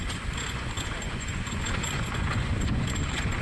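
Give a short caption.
Steady rumble and rattling of a ride over a rough, bumpy trail, with jolts that come and go.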